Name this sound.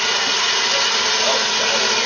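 electric motor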